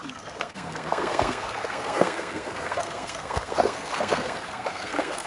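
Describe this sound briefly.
A few small clicks and drips as a wet cast net is handled.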